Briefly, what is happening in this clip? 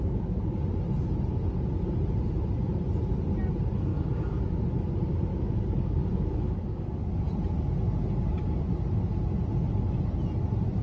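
Steady drone inside the cabin of an Airbus A330 with Rolls-Royce Trent 700 engines: engine and airflow noise.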